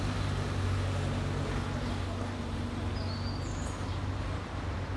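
Outdoor ambience: a steady low hum of distant traffic, with a bird chirping twice briefly a little past the middle.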